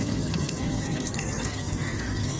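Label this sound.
frying food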